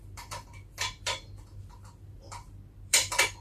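Irregular short metallic clicks and scrapes of a small hand tool turning a bolt at a joint of a black metal table frame, a few scattered clicks and a quick cluster of them about two and a half seconds in.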